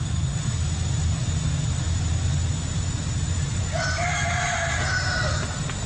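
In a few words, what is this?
animal call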